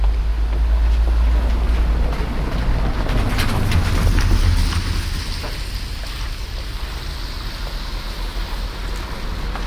a humming house ventilation, passengers and some cars passing by the snow covered small street
international city scapes and social ambiences
Magyarország, European Union